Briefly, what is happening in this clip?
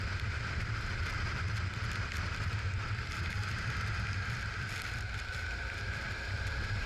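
A rental kart's engine heard from on board, running continuously, its pitch rising and falling as the driver accelerates and lifts through corners, with strong wind rumble on the microphone.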